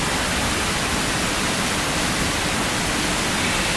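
Steady, even hiss of background noise with no other sound standing out.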